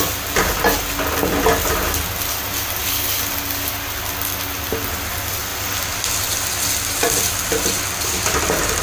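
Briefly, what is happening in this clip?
Sliced onions sizzling steadily in hot oil in a metal kadai.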